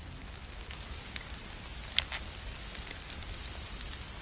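A small kindling fire of spruce twigs and tree resin crackling, with scattered sharp pops, the loudest about two seconds in, over a steady low rumble.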